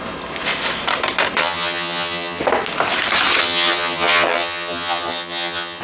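Stiff old scrapbook pages being turned by hand, the paper rustling and crinkling in a run of irregular rustles from about half a second in, loudest twice near the middle and end.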